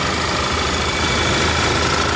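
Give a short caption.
Audi A6 2.0 TFSI turbocharged four-cylinder petrol engine idling with the bonnet open, a steady high whine over its running.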